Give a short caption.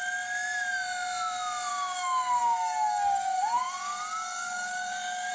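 Several fire-engine sirens sounding at once.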